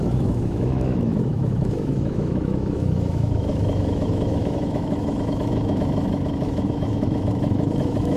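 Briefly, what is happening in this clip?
Two-stroke motocross bike engine running close to the camera, revving up and down.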